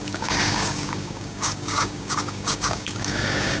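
Felt-tip marker writing on notebook paper: a run of faint, short scratchy strokes as letters and a line are drawn.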